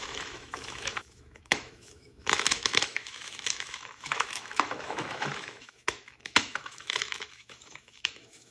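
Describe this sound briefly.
Homemade gym chalk being crushed and crumbled in the hands, a crunchy medium texture. The crunches come in irregular clusters with short pauses between squeezes.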